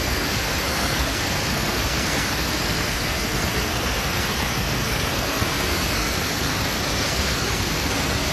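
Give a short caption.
Mountain waterfall cascading over boulders, heard up close: a loud, steady rush of falling water.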